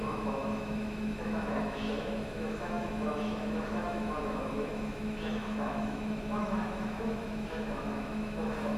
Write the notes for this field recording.
recorded on a platform of "summer station". local train idling. there is nobody on the platform to listen to the announcements about trains on different platforms. (roland -r07)